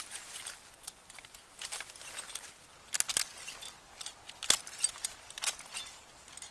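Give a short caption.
Hand pruning shears snipping Brussels sprouts off the stalk one by one: irregular crisp snips and clicks amid the rustle of the plant's leaves being handled.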